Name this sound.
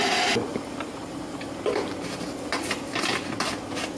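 running water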